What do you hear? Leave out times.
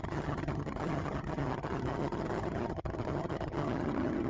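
Motorcycle engine heard from on board, its pitch climbing as it accelerates.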